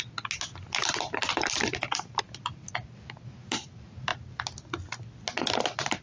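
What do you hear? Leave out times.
Thin plastic bread packaging crinkling and crackling as hands turn and squeeze it. The noise comes in dense bursts with short pauses between.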